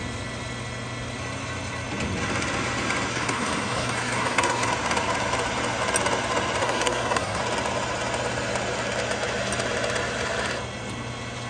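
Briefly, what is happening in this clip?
Precision Matthews metal lathe running steadily while single-point threading an Acme lead screw with a carbide insert.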